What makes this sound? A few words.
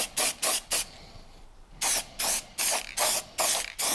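spray can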